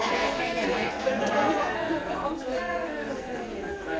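Several people talking at once: overlapping, indistinct chatter in a large room.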